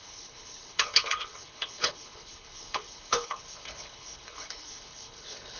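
Spark plug socket and wrench clicking against the spark plug as it is loosened from a small engine's cylinder head: irregular sharp metal clicks, mostly in the first half, a few faint ones later.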